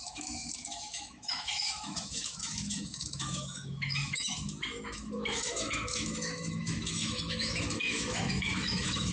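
Scattered short, high chirps and light clicks from a cage of European goldfinches, over a faint steady low hum.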